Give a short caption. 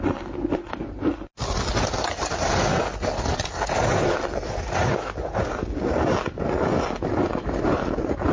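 Close-up crunching and chewing of packed powdery ice, mouthful after mouthful in quick succession.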